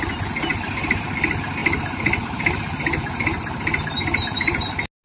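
Diesel tractor engine idling steadily with an even pulse. The sound cuts out completely for an instant near the end.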